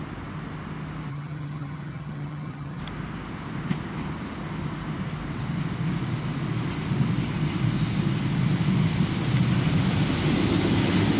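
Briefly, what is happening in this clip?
Trains at a station.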